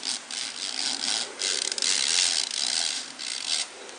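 Ink-soaked string being pulled out from between a folded sheet of paper pressed flat under a hand: a rubbing scrape of string against paper in uneven strokes, which stops shortly before the end.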